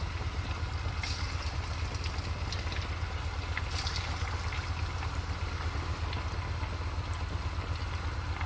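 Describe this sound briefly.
Marinated chicken cubes deep-frying in hot oil in a karahi.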